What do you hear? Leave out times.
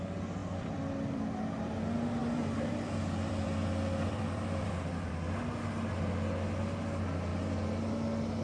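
Excavator's diesel engine running steadily under load.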